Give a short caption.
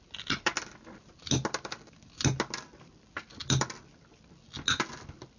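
Combination pliers' cutting edges snipping through PTFE-jacketed cable.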